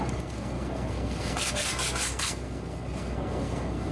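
Street spray-paint art being worked: a run of short hissing bursts about one and a half seconds in, over a steady low rumble.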